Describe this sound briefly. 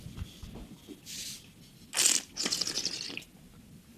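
Red wine sipped from a glass and slurped, air drawn through the wine in the mouth in a few short wet hisses.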